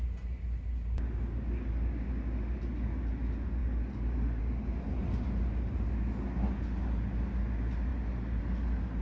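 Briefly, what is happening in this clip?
Passenger train running, heard from inside the carriage.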